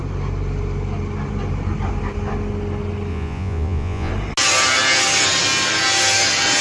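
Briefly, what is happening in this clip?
Kobelco excavator's diesel engine running with a steady low rumble.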